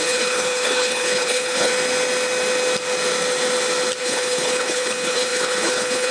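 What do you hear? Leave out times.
Cordless handheld car vacuum cleaner running with a steady high whine over a rush of air as it sucks up cereal pieces.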